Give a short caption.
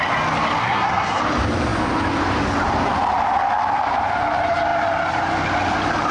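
Several Ford Crown Victoria stock cars' V8 engines running around a dirt oval, a steady loud engine sound whose pitch rises and falls as cars pass and change speed.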